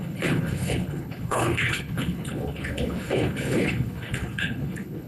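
Eating with the hands: fingers mixing wet rice and fish curry in stainless-steel bowls and plates. There are a handful of sharp clicks and clinks against the steel dishes, the loudest about a second in.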